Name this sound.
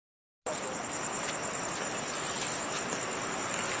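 cricket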